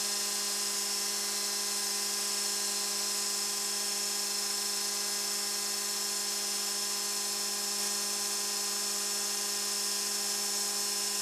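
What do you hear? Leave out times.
Gorton 0-16A milling machine spindle spinning a large router bit through Claro walnut, a steady high-pitched machine whine that holds unchanged, with a shop vacuum hissing at the cutter as it pulls away the chips.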